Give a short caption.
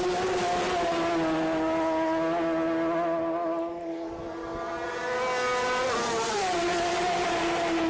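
Racing superbike engines at full throttle passing at close range: a very loud, high-revving engine note that drops sharply in pitch several times as machines go by.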